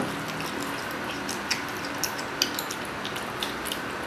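A cat chewing raw chicken meat, with irregular wet smacking and clicking sounds, over a steady background hum.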